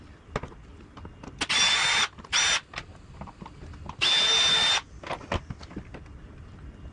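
Cordless drill/driver with a long Phillips bit backing out the screws of a car's plastic air-filter box cover. It makes three short runs of high motor whine, the last the longest, with small plastic clicks and handling knocks in between.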